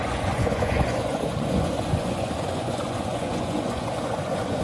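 Creek water rushing and splashing in whitewater over a concrete ledge: a steady, loud rush.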